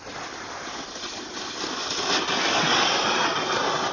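A sled sliding fast down a packed-snow hill, a rushing hiss that builds steadily and is loudest about three seconds in.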